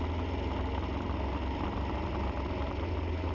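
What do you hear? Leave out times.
Dune buggy engine running hard over sand, very loud.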